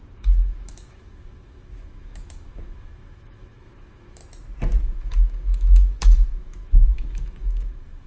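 Computer keyboard typing and mouse clicking: scattered sharp clicks, busiest and loudest between about four and a half and seven seconds in, with dull low thumps among them.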